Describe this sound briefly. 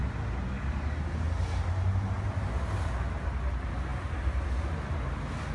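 Street traffic: cars passing close by over a steady low road rumble, with a few brief whooshes as vehicles go by.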